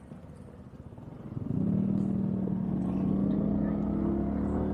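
Suzuki Gixxer single-cylinder motorcycle engine running low at first, then pulling away about one and a half seconds in, its pitch rising briefly before settling into a steady run.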